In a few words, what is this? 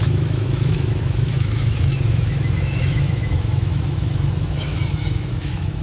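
engine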